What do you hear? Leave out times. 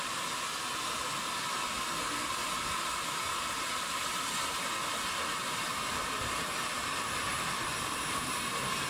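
Garratt steam locomotive No. 87 hissing steadily as steam escapes.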